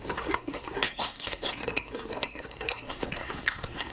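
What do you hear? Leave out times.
Close-miked slurping of spicy stir-fried instant noodles.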